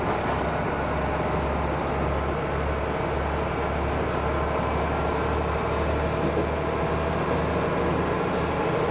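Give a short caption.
KiHa 200 series diesel railcar running, heard from the cab: a steady low engine drone under the rumble and clicking of wheels on the rails.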